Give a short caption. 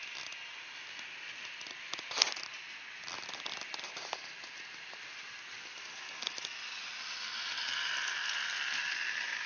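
H0-scale model train running on the layout's track.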